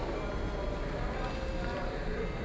Waiting on payment and medicine cabinet stage, High-ceilinged hall, (Sound and Taiwan -Taiwan SoundMap project/SoundMap20121129-8), Binaural recordings, Sony PCM D50 + Soundman OKM II